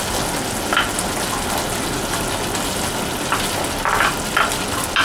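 Pork and tomato stew sizzling steadily in a skillet, with a few short taps as potato and carrot cubes are scraped off a bowl with a wooden spoon and drop into the pan, most of them in the last two seconds.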